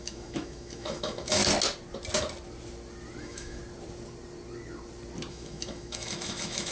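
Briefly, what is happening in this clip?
Industrial sewing machine humming steadily while stitching a zipper onto trouser fabric.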